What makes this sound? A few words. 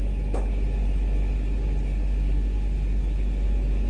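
hum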